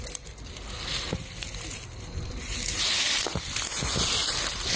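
Dry fallen leaves and garden plant foliage rustling and crackling as someone moves through them, with a few sharp clicks and a louder rustle about three seconds in.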